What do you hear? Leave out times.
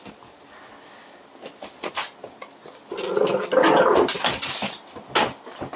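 A Presa Canario puppy and a Boston Terrier play-fighting: scuffling.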